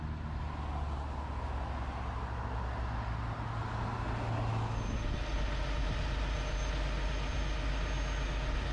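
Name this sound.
truck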